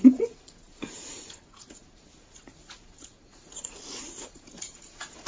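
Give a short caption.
Close-up chewing of soft, juicy mulberries: wet mouth sounds and small clicks, with light taps of metal spoons against glass bowls.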